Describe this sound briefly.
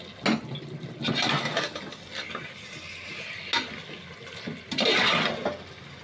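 Metal spoon stirring chicken pieces through wet masala in a pressure cooker.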